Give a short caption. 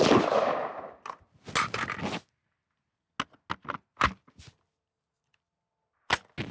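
A Daniel Defense MK18 short-barrelled 5.56 AR pistol fires about a dozen rapid strings of several shots each of .223 steel-case ammunition. There are short pauses between the strings, and each shot rings out with an echo.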